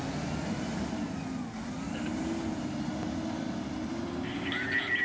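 Fire engine's diesel engine accelerating away down the street, its drone rising in pitch and then holding. Near the end a higher, rapidly pulsing sound joins in.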